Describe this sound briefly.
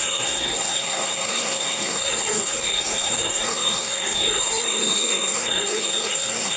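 CNC router spindle milling a white-faced panel while a vacuum hose held at the bit sucks up the chips. The machine noise is loud and steady, with a constant high-pitched whine.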